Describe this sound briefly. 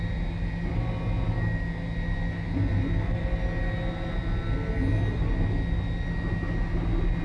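DN Solutions DVF 5000 five-axis CNC mill running, a lollipop end mill cutting a steel part: a steady high whine over a low machine hum.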